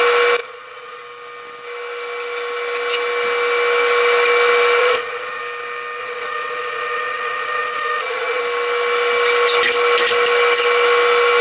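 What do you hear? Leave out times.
TIG welding arc on aluminium, a steady buzzing hiss that stops, restarts and changes in loudness several times as the bead is laid around the fittings. A constant hum runs underneath.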